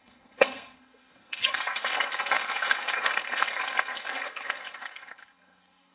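A single sharp crack about half a second in, a wooden board breaking under a kick, followed by audience applause for about four seconds.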